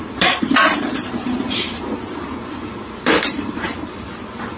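A plastic water bottle knocking and clattering against a hard shelf as a cat bats at it: two sharp knocks about half a second apart near the start, then two more about three seconds in.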